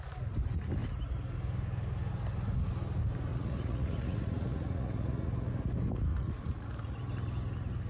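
Footsteps on grass and a few soft handling thumps over a steady low rumble as a phone is carried along the side of a trailer, with a sharper thump about six seconds in.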